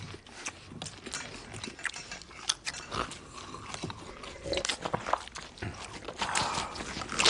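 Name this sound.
chewing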